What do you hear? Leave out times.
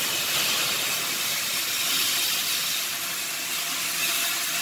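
Shielded metal arc (stick) welding: the arc hissing and crackling steadily, with a steady machine hum underneath.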